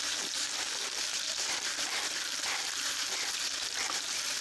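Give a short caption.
Pork rib pieces sizzling in hot oil in a small black rectangular pan, with light clicks of chopsticks turning the pieces.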